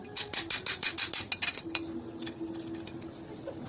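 Claw hammer striking a steel masonry trowel, metal on metal: a quick run of about ten sharp blows in the first two seconds, then the hammering stops. A steady high insect chirring runs behind it.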